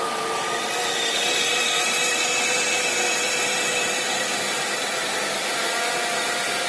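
The combustion engine of a Sikorsky HO3S-1G scale model helicopter runs at idle with the rotors turning slowly on the ground. It makes a steady whir with a few faint tones that drift slightly in pitch.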